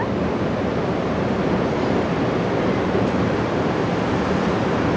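Steady rushing background noise, even throughout, with a faint low hum under it and a brief rising chirp at the very start.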